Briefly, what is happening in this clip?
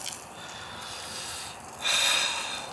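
A person's breathy exhales or sniffs.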